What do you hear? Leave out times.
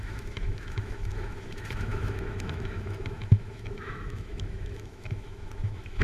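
Snowboard sliding and carving down packed snow.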